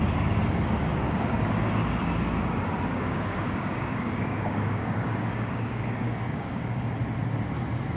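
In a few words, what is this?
traffic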